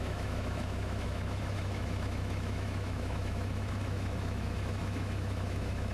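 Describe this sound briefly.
A 1990 Jeep Cherokee engine idling steadily, heard from inside the cab as a low, even hum.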